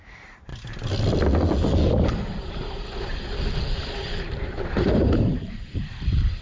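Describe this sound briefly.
A BMX bike rolling fast along a dirt-jump line, with wind buffeting the action-cam microphone in repeated low rumbling swells and tyre noise on the dirt.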